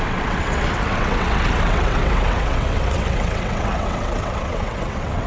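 A motor vehicle passing on the street, its low rumble swelling toward the middle and fading again, with a single sharp click about two and a half seconds in.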